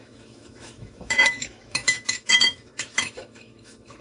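Metal fork clinking against a ceramic dinner plate while picking up bites of pie. Several sharp clinks come in clusters from about a second in, with a short ring after each.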